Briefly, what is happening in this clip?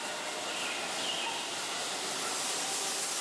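Keihan 6000-series electric train running into the platform: a steady rolling rumble of wheels on rail, with a faint motor whine carried over it.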